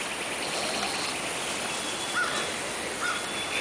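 Outdoor summer background of insects: a rapid high trill in the first second, then a fainter steady buzz, with two brief faint chirps in the second half.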